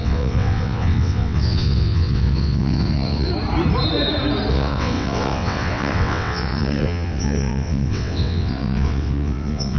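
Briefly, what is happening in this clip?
A basketball being dribbled and bouncing on a hardwood gym floor during a game, with players' voices calling out, echoing in a large hall.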